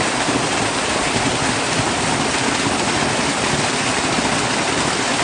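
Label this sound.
stream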